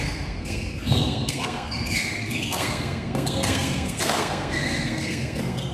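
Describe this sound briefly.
Doubles badminton rally: a quick run of sharp racket strikes on the shuttlecock, with the murmur of spectators in the hall behind.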